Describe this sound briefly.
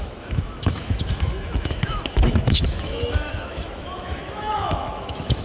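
Indoor football match in a large sports hall: sharp ball kicks and thuds echoing through the hall.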